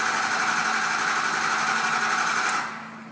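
Ford 6.0L Power Stroke V8 diesel cranking steadily on its starter without firing, stopping abruptly about two and a half seconds in. This is the crank no-start with injection control pressure (ICP) too low to fire.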